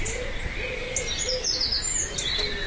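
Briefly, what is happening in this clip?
Woodland birds singing.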